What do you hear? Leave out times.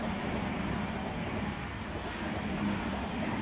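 Electric commuter trains running on the track.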